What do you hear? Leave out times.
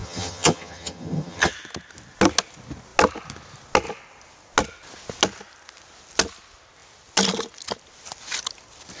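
An axe hammering wooden wedges into a log to split it lengthwise.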